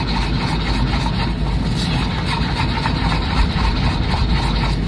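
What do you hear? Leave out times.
Stir stick scraping round the inside of a paper cup in rapid, repeated strokes, mixing black pigment powder into epoxy resin.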